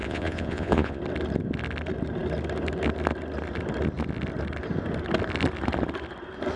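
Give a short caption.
Bicycle rolling along a paved road: steady tyre and wind noise with frequent sharp clicks and rattles from the bike.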